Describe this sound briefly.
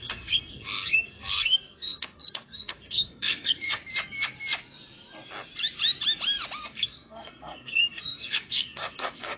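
Javan myna (jalak kebo) singing in long bursts of rapid chattering trills, harsh squawks and clicking notes, full of mimicked fills, broken by a few short pauses between phrases.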